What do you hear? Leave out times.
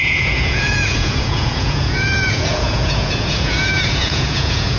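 Birds calling.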